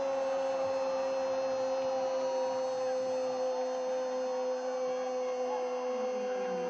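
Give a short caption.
A Spanish-language football commentator's drawn-out goal call.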